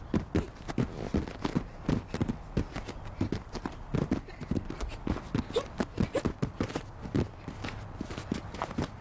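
Bare feet landing with soft thuds on a padded folding gymnastics mat as three children do repeated two-footed jumps, the landings out of step with each other, several a second.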